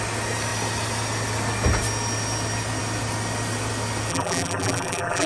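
Battery-powered bazooka bubble gun's electric fan motor whirring steadily as it blows out a stream of bubbles, with a single brief knock about one and a half seconds in.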